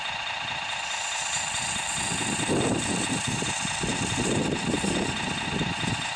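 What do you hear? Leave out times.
Simulated diesel engine idling from an RC construction model's sound unit: a steady buzzing drone with a light rapid beat.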